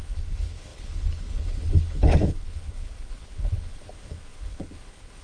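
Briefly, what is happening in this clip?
Muffled low rumble of creek water heard from underwater.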